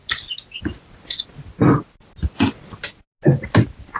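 A few faint, scattered clicks and small short noises over near silence, the loudest about two seconds in.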